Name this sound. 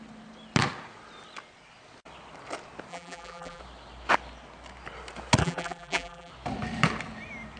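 football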